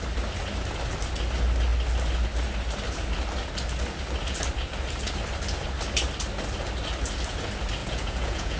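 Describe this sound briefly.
Spring rain falling on a pressure-treated wooden deck: a steady patter with many separate drop ticks scattered through it, over a low, steady rumble.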